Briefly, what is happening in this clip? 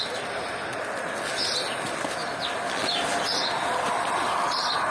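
Small birds chirping.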